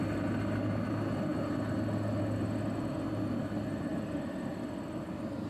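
Atwood RV water heater's propane main burner running with a steady low rumble, slowly fading. Its air shutter is set for a clean blue flame.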